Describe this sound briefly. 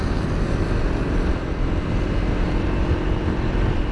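Motorcycle engine running while riding, heard from a helmet-mounted camera over a steady rush of wind noise; the engine note rises and falls a little.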